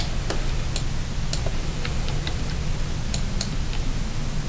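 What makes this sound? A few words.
keyboard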